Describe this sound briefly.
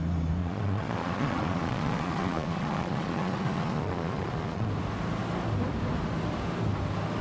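Mitsubishi Pajero engines revving hard in repeated rising and falling surges as the 4x4s climb a muddy off-road track.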